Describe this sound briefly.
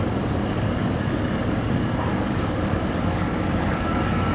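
Large container ship passing close by on the water.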